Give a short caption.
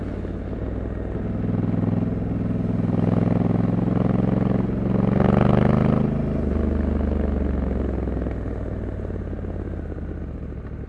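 2021 Honda Africa Twin 1100 DCT's parallel-twin engine running on the road, pulling harder with its pitch climbing several times and easing off between, with steadier cruising in the gaps.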